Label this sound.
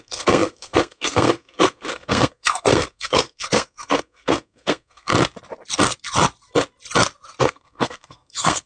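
ice chewing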